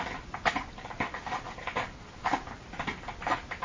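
A cat sharpening its claws: irregular scratchy strokes of claws raking a surface, roughly two a second.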